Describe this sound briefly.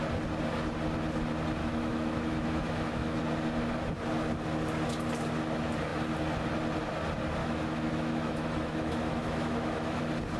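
Westinghouse AW12-1 vintage box fan with a Marco motor running on high speed: a steady rush of air from the wide plastic blade over a steady low motor hum.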